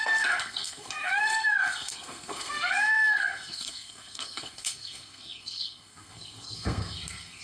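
Young Spanish mastiff whining three times, each a high cry that rises and falls in pitch, followed by a few faint clicks.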